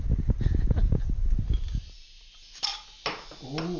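Loud low rumble of outdoor noise with voices, cut off about two seconds in; then, in a quieter room, two sharp clinks about half a second apart, glass bottles knocking together, and a brief voice.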